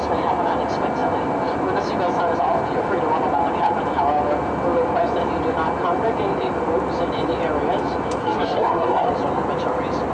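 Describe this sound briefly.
Steady jet engine and airflow noise heard inside the cabin of an Airbus A319 in flight, with indistinct voices talking over it.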